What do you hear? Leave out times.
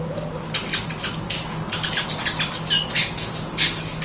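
A flock of small seed-eating birds, southern masked weavers among them, chattering and chirping at a seed feeder.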